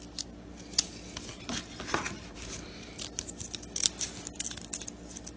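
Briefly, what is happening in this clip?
Cardboard baseball cards sliding and flicking against each other as a stack is sorted by hand.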